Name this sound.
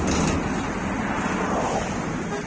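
wind and traffic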